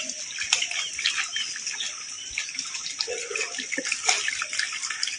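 Many small fish splashing and flicking at the water surface inside a net enclosure in a pond: a faint, continuous patter of tiny splashes and drips.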